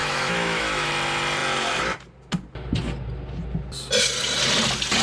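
Battery-powered Vevor mini press tool running as it crimps a copper press fitting, its motor pitch sliding down under load before cutting off about two seconds in. A second burst of hissing noise follows near the end.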